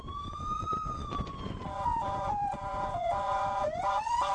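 A warning siren winds up to a high pitch and slowly falls away, then sounds as a chord of several steady tones that shift in steps, over a low rumble.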